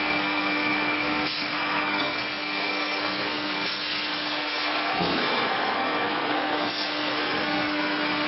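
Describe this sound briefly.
Steady, loud machinery noise of a CNC hydraulic die-forging hammer line with a loading robot.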